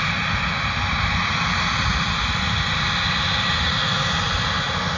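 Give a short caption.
Boeing 717's twin Rolls-Royce BR715 turbofan engines running at taxi power.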